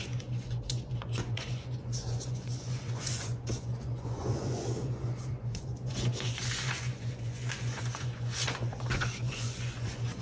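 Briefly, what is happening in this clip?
A sheet of paper being folded and creased by hand on a table: rustling, sliding and short sharp crease snaps, over a low pulsing hum.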